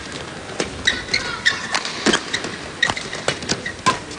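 Badminton doubles rally: rackets striking the shuttlecock in a quick exchange, sharp hits about once a second, with shoes squeaking and feet slapping on the court surface between shots.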